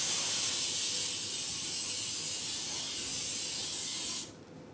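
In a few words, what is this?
aerosol spray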